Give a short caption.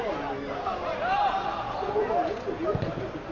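Voices of players and a few spectators calling out across a football pitch, several overlapping shouts at once.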